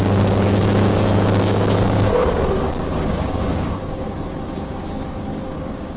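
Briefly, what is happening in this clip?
Scania V8 diesel truck engine running steadily.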